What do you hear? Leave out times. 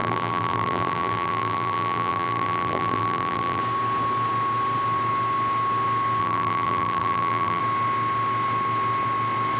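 Motorboat engine running steadily at towing speed, a constant high whine over a low drone.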